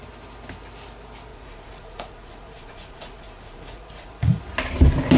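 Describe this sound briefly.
A small brush dabbing and scraping whitening solution into the crevices of a deer skull, faint and scratchy.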